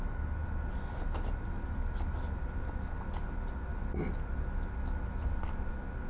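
Close-miked eating of palabok rice noodles: the noodles are drawn in and chewed in short wet bursts, with a sharp click about three and a half seconds in. A faint steady hum runs underneath.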